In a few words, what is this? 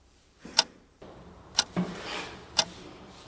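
clock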